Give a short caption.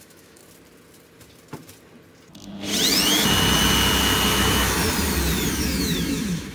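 Corded electric drill spinning a jar lid mounted on a bolt inside a foil-lined cardboard box, a homemade cotton candy spinner: light handling clicks and taps.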